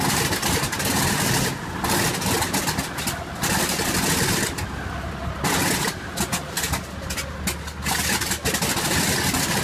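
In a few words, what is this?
aircraft engine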